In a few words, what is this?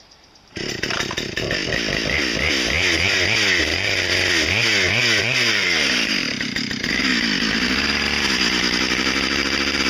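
chainsaw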